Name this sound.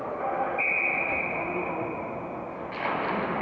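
whistle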